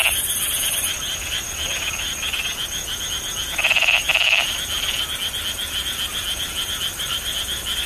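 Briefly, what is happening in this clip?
Frogs calling in a dense chorus: a continuous trilling drone.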